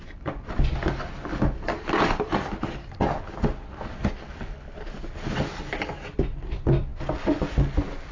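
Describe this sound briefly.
A cardboard USPS Priority Mail box being torn open and unpacked by hand: irregular tearing and rustling of cardboard and paper, with short knocks of the box against the table.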